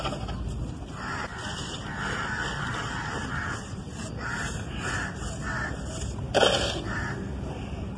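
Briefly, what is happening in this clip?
Dry, dusty charcoal chunks and powder crunching and grating as a hand squeezes and rubs them in a basin, with uneven scraping.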